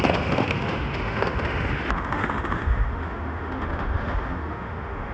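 Wind rumbling on the microphone, with a few light knocks in the first two seconds; the sound changes abruptly about two seconds in.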